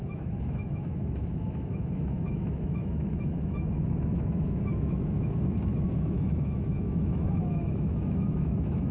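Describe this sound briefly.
Airbus A330's twin Rolls-Royce Trent 700 engines spooling up to takeoff thrust, heard inside the cabin.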